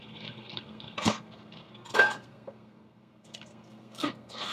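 Steady low electrical hum with a few soft knocks and a brief squeak, then a short rustle near the end: someone moving about a small room.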